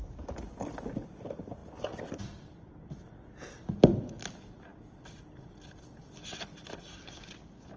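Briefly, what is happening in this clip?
Irregular handling noises: rustling, scraping and clicking of objects being moved.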